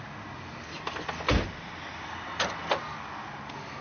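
A car door slammed shut: one heavy thump about one and a half seconds in, followed by two light clicks, over a low steady hum.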